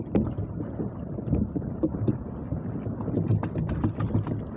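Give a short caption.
Wind buffeting the microphone and choppy sea water slapping against a small wooden outrigger boat, with a few scattered light knocks and clicks.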